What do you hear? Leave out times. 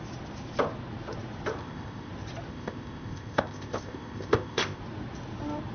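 Metal clicks and clunks as a power steering pump is worked by hand into its mounting bracket on the engine: a handful of short sharp knocks.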